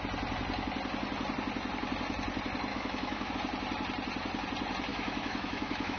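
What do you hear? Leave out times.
A homemade circular saw bench, its blade belt-driven by a stationary single-cylinder diesel engine running steadily with an even rapid beat.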